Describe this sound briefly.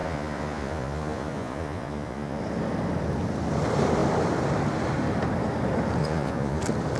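Steady low drone of a ferry's diesel engines.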